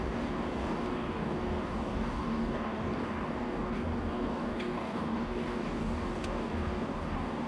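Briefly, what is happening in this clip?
Freight train of covered steel-coil wagons rolling past, a steady rumble with a low hum. After a sudden cut, a Transport for Wales Class 197 diesel unit runs into the platform, its wheels clacking over the rail joints and points.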